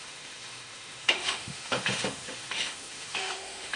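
Shrimp in garlic butter sizzling in a wok, quietly at first; from about a second in, a spatula stirs and tosses them, scraping and knocking against the wok in several quick strokes.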